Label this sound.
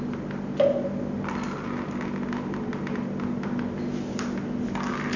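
hum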